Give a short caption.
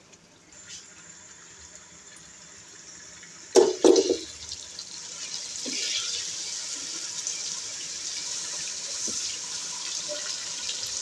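Beef and onions sizzling and frying in oil and juices in a cooking pot.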